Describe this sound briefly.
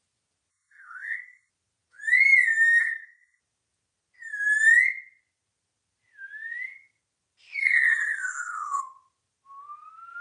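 African grey parrot whistling: a string of short, clear whistles, some rising, some falling.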